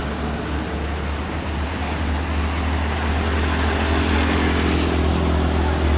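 A heavy truck engine running steadily, a constant low rumble under broad roadside noise.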